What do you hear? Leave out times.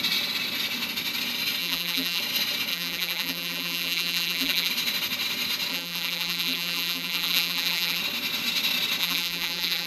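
Steam hissing steadily from the pressure valve of a Cuchen IH pressure rice cooker while it cooks sticky rice under pressure.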